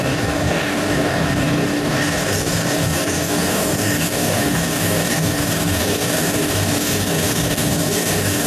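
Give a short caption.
Belt and disc sander running with a steady motor hum, and a loud hiss of wood being sanded on the belt as a ukulele neck block is pressed against it.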